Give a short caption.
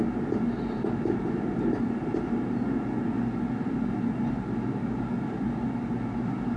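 Fireworks bursts on a television broadcast, heard through the TV's speaker.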